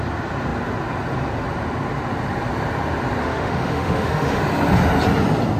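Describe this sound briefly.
A large vehicle passing close by.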